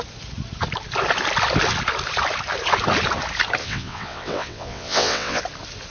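Water splashing and sloshing as people wade through shallow muddy water, with a louder splash about four and a half seconds in.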